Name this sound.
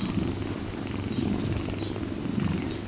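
cat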